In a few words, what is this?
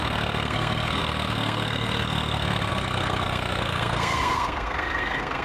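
tractor engine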